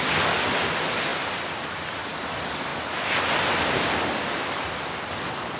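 Ocean waves washing, a steady rush of water that swells gently twice.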